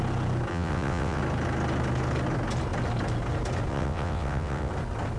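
An engine idling with a low, steady rumble.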